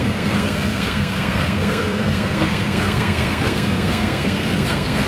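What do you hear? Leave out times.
Loaded coal hopper cars of a unit coal train rolling past at close range, a steady rumble of wheels on rail.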